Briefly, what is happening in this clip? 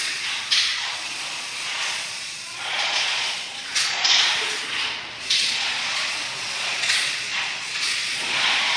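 Aerosol spray paint can hissing in many short squirts, one after another with brief pauses, as white paint is sprayed on.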